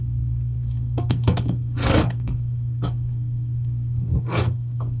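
Rotary cutter and acrylic ruler worked over a fabric strip on a cutting mat: a handful of short scraping strokes, the longest about two seconds in, over a steady low hum.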